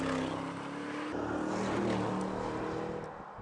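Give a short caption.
Aston Martin DBX 707's twin-turbo V8 accelerating past.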